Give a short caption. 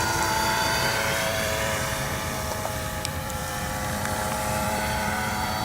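Radio-controlled Stevens AeroModel X-480 model airplane flying overhead, its motor and propeller giving a steady pitched hum.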